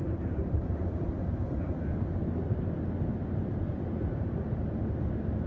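Steady low rumble of airliner cabin noise, heard from inside the passenger cabin.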